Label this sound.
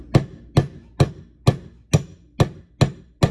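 mallet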